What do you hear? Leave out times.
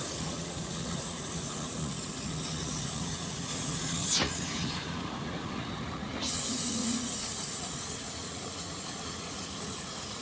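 SK-5 Niva combine harvester running steadily while harvesting damp barley, engine, threshing gear and straw chopper all working under load.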